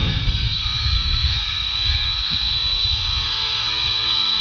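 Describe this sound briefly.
Harbor Freight Earthquake XT 20V brushless 4.5-inch angle grinder running with a steady high whine as a 30-grit flap disc grinds rust off a cast-iron brake rotor. Wind rumbles on the microphone.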